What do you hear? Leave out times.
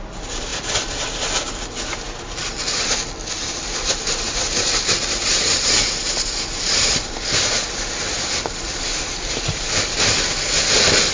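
Plastic bag crinkling and rustling as it is handled and opened by hand.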